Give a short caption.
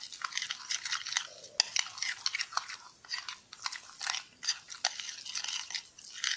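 A metal spoon stirring and scraping a thick, gritty paste of rice flour, oats and baking soda in a glass bowl: an irregular, continuous scratching and crunching, with the spoon grating against the glass.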